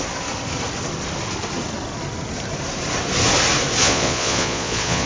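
Clothing rustling as a coat is taken off and a denim jacket is handled. The rustle is faint at first and becomes louder and hissier from about halfway in until near the end.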